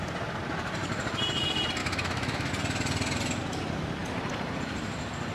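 Road traffic running steadily: engine and tyre noise of passing vehicles, with a brief high tone about one and a half seconds in.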